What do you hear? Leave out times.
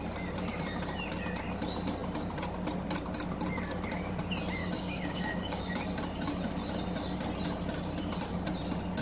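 Wire whisk beating egg yolks in a glass bowl, its wires ticking rapidly against the glass, while hot milk is drizzled in to temper the yolks.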